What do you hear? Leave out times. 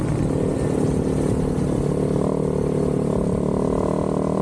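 Motorcycle engine running while riding along the road, its note shifting a few times with the throttle, over a steady low rush of wind and road noise.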